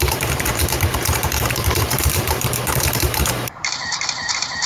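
Dense, rapid, irregular clicking that breaks off suddenly about three and a half seconds in, giving way to fainter, thinner clicking with a faint high tone.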